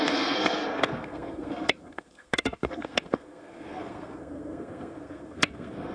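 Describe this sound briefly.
Wind rushing over a rope jumper's body-mounted camera microphone.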